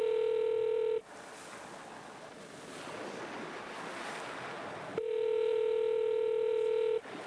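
Telephone ringback tone heard over the phone line as an outgoing call rings: a steady tone sounding twice, about two seconds each, with a gap of about four seconds of line hiss between.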